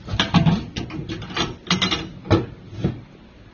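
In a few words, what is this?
ammo can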